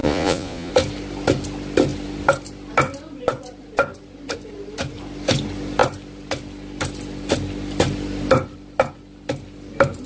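Wooden pestle pounding a coarse spice, ginger and garlic masala in a stone mortar. It strikes in a steady rhythm of about two blows a second.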